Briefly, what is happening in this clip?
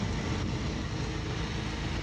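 Auto-rickshaw engine running steadily while riding in traffic, with a constant low drone and road noise.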